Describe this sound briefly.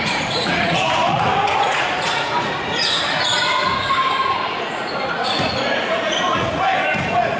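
A basketball bouncing on a hardwood gym floor during play, amid a steady hubbub of spectators' and players' voices echoing in a large gym.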